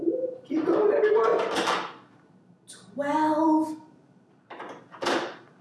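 A woman's voice in short spoken phrases with pauses between them.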